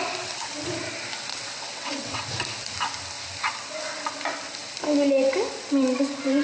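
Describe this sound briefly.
Chopped onion masala sizzling as it fries in a non-stick pan, stirred and scraped around with a nylon spatula.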